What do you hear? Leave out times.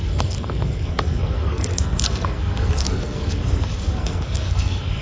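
Baby macaque licking and chewing on a lollipop, a scatter of faint wet mouth clicks and smacks over a steady low rumble.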